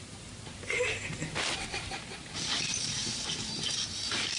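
Cat sniffing and rubbing its head right against the microphone: irregular snuffles and brushing noises starting about half a second in, with one sharp, loud rub a little later.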